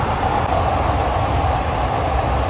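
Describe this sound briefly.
Passenger train running at speed.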